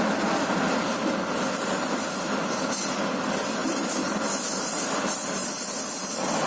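Passenger train running along the track, heard from its rear generator van: a steady rolling rumble of wheels on rail, with a rushing hiss that comes and goes over it in the second half.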